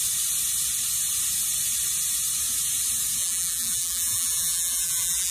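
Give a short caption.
Compressed air hissing steadily through an EASYBERG pneumatic oil extractor as it pulls vacuum to draw engine oil into its tank.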